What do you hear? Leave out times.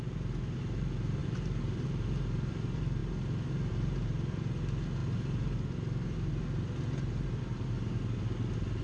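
John Deere Gator utility vehicle's engine running steadily while the mounted soil sampler is worked.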